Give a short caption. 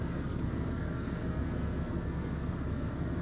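Caterpillar C13 ACERT diesel engine of a 2006 MCI D4500CL coach, heard from inside the bus.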